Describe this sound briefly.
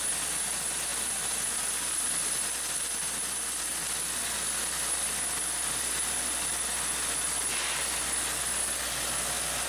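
Vibratory bowl feeder running: the drive unit under the stainless steel bowl hums steadily and low while plastic bottle caps rattle along the bowl's track.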